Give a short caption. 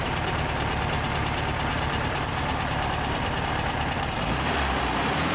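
1967 Volkswagen Beetle's air-cooled flat-four engine idling steadily, heard at its twin tailpipes.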